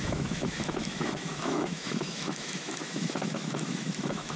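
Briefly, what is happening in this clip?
Irregular light clicks and taps from hands working a baitcasting rod and reel.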